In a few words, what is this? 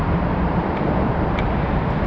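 traffic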